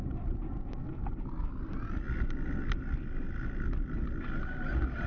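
Wind and road rumble on a handlebar-mounted GoPro as the bicycle rolls along, with repeated sharp clicks and rattles from the mount jolting over bumps.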